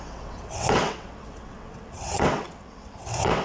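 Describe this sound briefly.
Kitchen knife slicing a raw carrot into rounds on a plastic chopping board.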